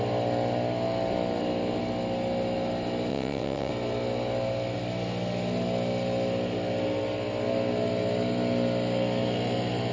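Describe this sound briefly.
Gas-powered backpack leaf blower running steadily, its engine note wavering slightly up and down in pitch.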